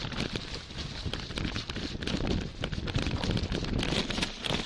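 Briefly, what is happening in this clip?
A bicycle riding over a rough, muddy dirt trail, picked up by a handlebar-mounted phone: a steady rattling hiss of tyres on dirt and a shaking bike, full of small knocks.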